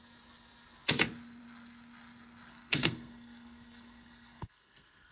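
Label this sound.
clicks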